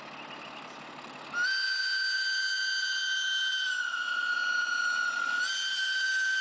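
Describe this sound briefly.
Romanian class 60 (LDE 2100) Sulzer diesel-electric locomotive approaching, its engine growing steadily louder.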